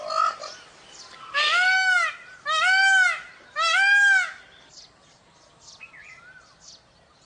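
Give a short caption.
Indian peafowl (peacock) calling loudly in two series of rising-and-falling calls.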